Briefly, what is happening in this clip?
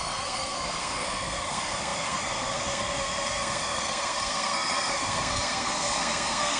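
Model turbine engine of a radio-controlled scale Bell 429 helicopter running up on the ground. It gives a high whine that rises slowly in pitch and gets steadily louder as the rotors spin up.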